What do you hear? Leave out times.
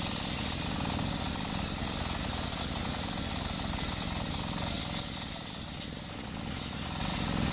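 Circular sawmill blade, driven by a single-cylinder diesel engine, screaming steadily as it rips coconut-wood planks.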